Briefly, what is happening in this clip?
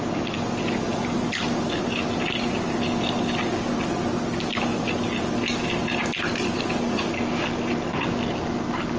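Close-up eating sounds of a person biting and chewing black bean noodles, with many irregular wet mouth clicks and smacks.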